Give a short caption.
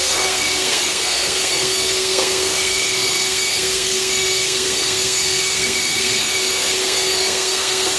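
Steady whirring hum of a running electric motor, with a constant pitched whine over a hiss.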